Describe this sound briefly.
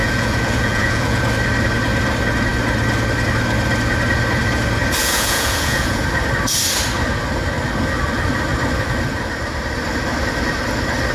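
GE AC44C6M diesel-electric locomotive idling steadily while standing at the head of a coal train.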